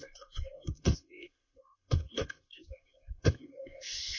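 Irregular light clicks and taps from hands handling cards and small objects on a desktop, with a short hiss about four seconds in.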